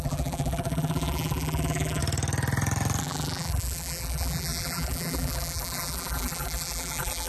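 Royal Enfield Bullet motorcycle's single-cylinder engine running close by with an even, pulsing exhaust thump that swells and fades. After about four seconds it gives way abruptly to a rougher mix of car and tractor engine and road noise.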